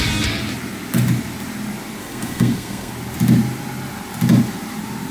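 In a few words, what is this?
table tapping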